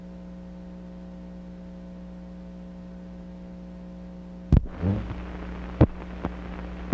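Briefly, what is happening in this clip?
Soundtrack noise from an old film over black leader.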